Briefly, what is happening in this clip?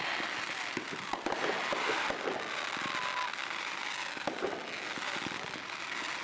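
Fireworks going off: continuous crackling with many sharp bangs scattered throughout, as several shells rise trailing crackling sparks.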